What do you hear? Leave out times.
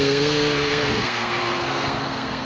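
Lada Niva's 1.7-litre four-cylinder petrol engine driving past under throttle.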